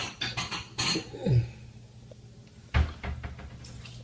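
Homebrewing gear being handled on a table: a run of rattling clicks and clatter in the first second, a short falling squeak-like tone, then a sharp knock with a dull thud about three seconds in, followed by a few lighter taps.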